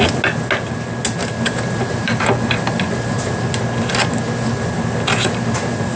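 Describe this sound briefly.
Irregular metallic clicks and knocks as a torque wrench is handled and clamped in a bench vise, over a steady background hum.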